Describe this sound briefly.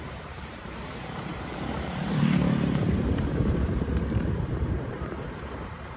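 Motor scooter running steadily as it is ridden along a road.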